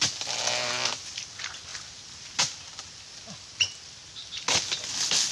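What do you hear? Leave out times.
Long-handled palm harvesting chisel (dodos) stabbing and chopping into the woody frond bases of an oil palm.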